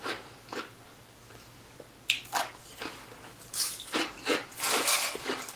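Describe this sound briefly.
Close-up eating sounds: spoonfuls taken from a plastic tub with a plastic spoon, with the spoon scraping and knocking the tub and chewing coming in crackly clusters.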